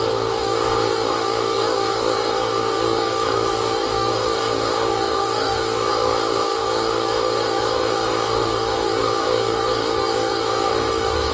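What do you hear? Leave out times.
Built-in air compressor of a JFEGWO 6000A portable jump starter running steadily as it pumps up a car tyre, a constant mechanical hum.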